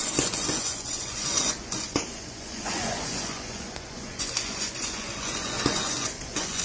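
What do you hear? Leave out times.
Electric arc from an ARC 200 PRO stick welder crackling and sizzling as it cuts through metal, throwing sparks.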